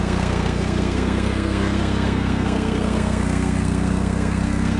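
Cub Cadet riding lawn tractor's engine running at a steady speed as the tractor drives along, with no change in pitch.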